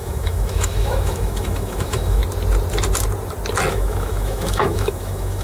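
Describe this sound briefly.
Small metal clicks and taps from the parts of a Sturmey-Archer S5C internal gear hub as they are handled and slid off the axle.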